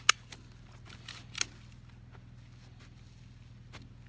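Handling noise close to the microphone: one sharp click about a third of a second in, then a few fainter clicks and knocks in the next second or so, over a faint steady outdoor background.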